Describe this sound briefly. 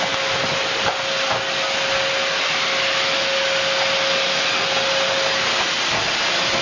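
Canister vacuum cleaner switched on.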